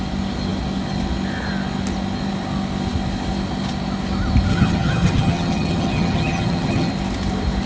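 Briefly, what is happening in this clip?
Outdoor city ambience: a steady low hum with short, high bird chirps now and then, in small clusters.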